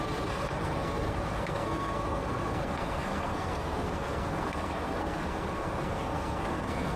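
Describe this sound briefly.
Inside the cab of a Volvo FH lorry creeping along a wet, muddy farm track: steady engine and tyre rumble with a thin steady whine and scattered light clicks and knocks.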